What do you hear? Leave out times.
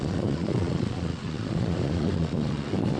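Vehicle engine running steadily with road noise while travelling along a road.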